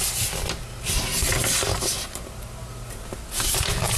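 Handling noise from a picture book held up close: a few faint taps, then a louder rustle of paper pages near the end.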